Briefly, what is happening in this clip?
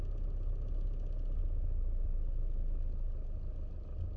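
Socata TB9 Tampico's four-cylinder Lycoming engine and propeller running at taxi power, heard from inside the cockpit.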